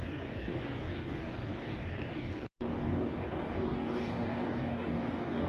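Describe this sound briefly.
Fire engine running steadily with a constant low hum, heard in several short clips joined by abrupt cuts.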